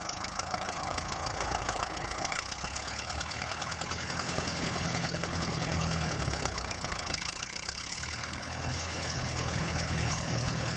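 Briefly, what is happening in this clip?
Engine of a Case Dual Range tractor running as the tractor drives, its note strengthening and easing off several times as the throttle or load changes.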